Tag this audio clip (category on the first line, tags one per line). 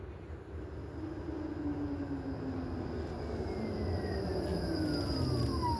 Sound effects > Vehicles
vehicle
tram
transportation